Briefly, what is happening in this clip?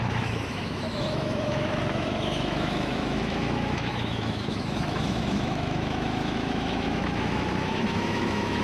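Go-kart engine heard from on board, revving as the kart laps the track: its whine climbs steadily along each straight.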